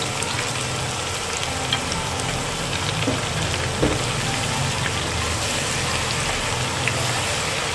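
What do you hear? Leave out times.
Minced garlic and shallots frying in a wok of hot cooking oil: a steady sizzle.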